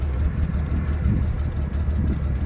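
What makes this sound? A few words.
motorcycle engine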